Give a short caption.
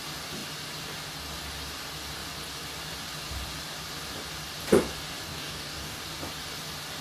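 Festival dumplings deep-frying in vegetable oil in a stainless steel pot.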